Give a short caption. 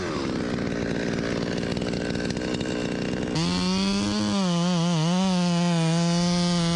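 Gasoline chainsaw blipped a few times.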